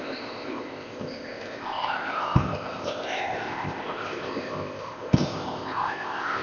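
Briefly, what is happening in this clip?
Volleyball being played: scattered sharp slaps as the ball is hit off hands and forearms and strikes the floor, with players calling out to each other, echoing in a large hall.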